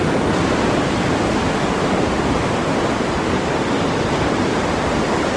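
Steady rushing noise of wind and breaking sea surf, with the wind flickering on the phone's microphone.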